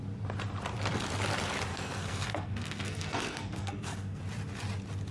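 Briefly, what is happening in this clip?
Clear plastic bag crinkling and crackling as a wig is handled and pulled out of it, with irregular sharp crackles throughout.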